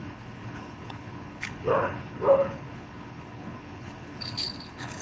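A dog barking twice, about half a second apart, about one and a half seconds in.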